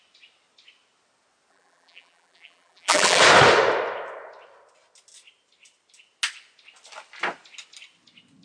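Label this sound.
flintlock carbine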